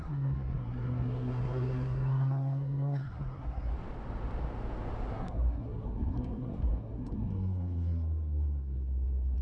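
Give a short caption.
Honda Civic Type-R FK8's turbocharged 2.0-litre four-cylinder, heard from inside the cabin, accelerating hard through the gears of its six-speed manual.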